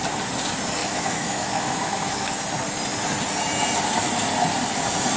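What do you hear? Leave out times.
Märklin H0 model train running on metal M-track.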